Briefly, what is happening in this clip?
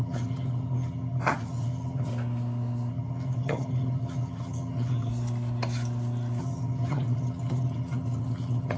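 Pots, pans and utensils clinking now and then over a steady low hum, a handful of separate knocks.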